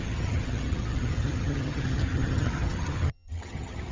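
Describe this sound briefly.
Wind buffeting the phone's microphone in a low rumble over the steady rush of creek water, the rumble surging louder a few times.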